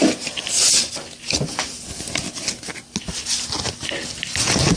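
Pokémon trading cards being handled and shuffled by hand: a run of soft clicks, slides and rustles of card stock against card stock, with a louder stretch of rustling near the end.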